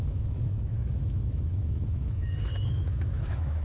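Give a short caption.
Steady low wind rumble on the microphone of a camera carried on a moving bicycle, mixed with the tyres rolling on pavement.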